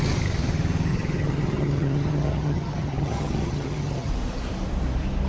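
Street traffic: motor vehicles running close by, a steady low engine rumble.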